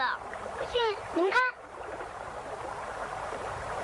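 A high voice making a few short wordless sounds that rise and fall in pitch during the first second and a half, followed by a steady rushing noise like flowing water.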